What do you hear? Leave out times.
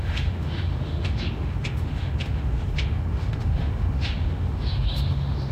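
Birds chirping: many short, scattered high calls over a steady low rumble.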